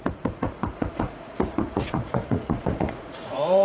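Rapid fist knocks on the outer steel skin of a Hyundai Genesis car door, about six a second in two quick runs, ending near the three-second mark. They are a tap test of the freshly applied sound-deadening: one door still sounds hollow and the other sounds solid.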